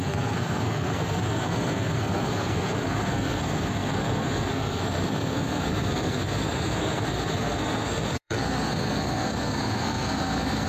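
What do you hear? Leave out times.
Passenger ferry under way.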